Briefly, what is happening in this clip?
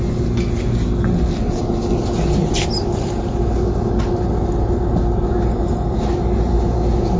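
Shop ambience.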